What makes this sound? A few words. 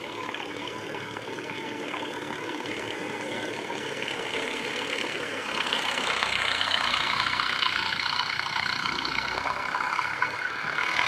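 tractor engine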